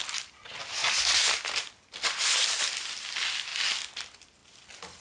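Protective wrapping rustling and crinkling as a thin LED light panel is slid out of it and the wrapping is pushed aside, in three stretches over about four seconds.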